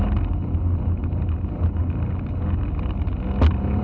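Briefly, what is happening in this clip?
Off-road car's engine heard from inside the roll-caged cabin, revving hard under load with many knocks and rattles.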